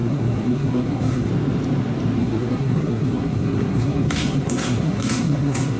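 A person chewing a mouthful of food, with a quick run of about five crisp smacking or crunching clicks in the last two seconds, over a steady low hum.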